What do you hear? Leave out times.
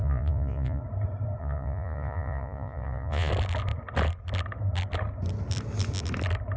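Bicycle rolling over asphalt and concrete sidewalk: a steady low rumble with frequent sharp knocks and rattles as it bumps over joints and rough pavement.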